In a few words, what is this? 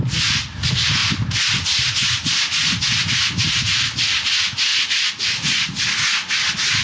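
broom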